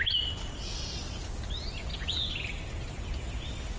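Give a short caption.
Woodland ambience.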